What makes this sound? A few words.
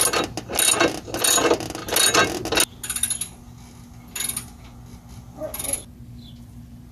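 ratchet wrench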